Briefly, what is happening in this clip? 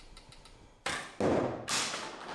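A Japanese longbow (yumi) shot: faint rapid clicking and creaking while the bow is drawn and held at full draw.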